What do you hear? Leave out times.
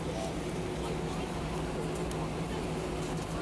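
Airbus A319 cabin noise while taxiing: the jet engines' steady hum and drone at taxi power, heard from inside the cabin.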